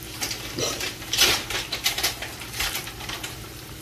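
Plastic bag of chicken breast strips crinkling and rustling in short, irregular bursts as it is opened and handled, over a faint steady hum.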